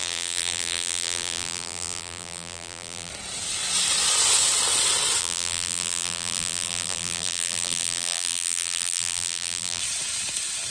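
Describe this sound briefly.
Tandoori-marinated chicken pieces sizzling on a hot steel hotplate over a wood fire.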